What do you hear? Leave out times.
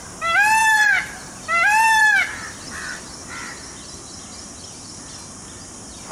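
Indian peafowl (peacock) calling.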